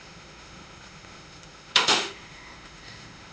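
Escabeche sauce simmering faintly in a pan. About one and a half seconds in there is one loud, brief hiss, followed by a faint thin ringing tone.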